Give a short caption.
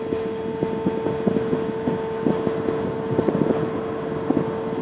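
Container ship passing close by, its machinery giving a steady droning hum on one held tone. Small birds chirp in quick series, and irregular gusts of wind rumble on the microphone.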